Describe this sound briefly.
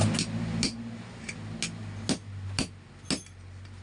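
Metal pipe driven down over a ceiling fan motor shaft to seat a ball bearing onto the shaft and stator.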